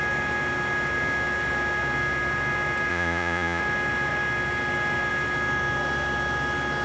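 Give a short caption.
Steady hiss with several constant whining tones, even in level and unchanging throughout, from orbital MIG welding equipment running.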